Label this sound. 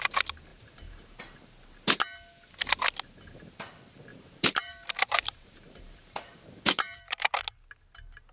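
rifle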